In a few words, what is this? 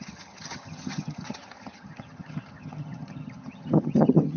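horse hooves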